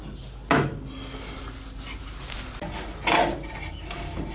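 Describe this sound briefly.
A steel strip and welding clamps being set against a car's sill panel.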